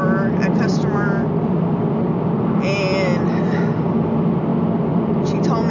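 Steady road and engine noise inside a moving car's cabin, with a few short snatches of a woman's voice.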